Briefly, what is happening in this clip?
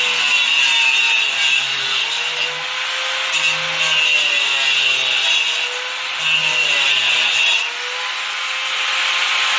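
An angle grinder converted into a saw cutter, its saw blade cutting through a wooden plank.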